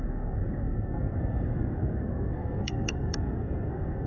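A low, steady rumble, with three quick, sharp clicks close together near the end.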